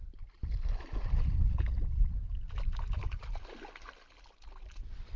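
Hooked trout splashing and thrashing at the surface as it is played in toward the landing net, under a heavy, uneven low rumble of wind on the microphone.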